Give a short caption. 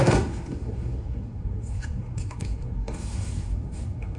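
Metal tool clinking against the oil filter housing as it is worked loose.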